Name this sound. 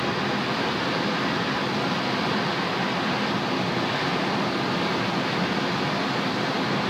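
wind noise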